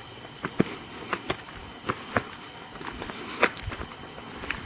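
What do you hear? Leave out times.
A steady, high-pitched chorus of night insects, with irregular footsteps on stone and grit.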